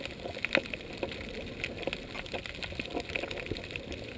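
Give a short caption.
Underwater reef ambience picked up by a submerged camera: an even watery hiss dotted with small clicks and crackles.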